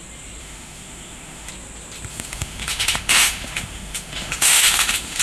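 Crinkly rustling of a flower bouquet's plastic wrapping as a cat pushes into it and shifts it, in three short bursts in the second half, the middle one the loudest.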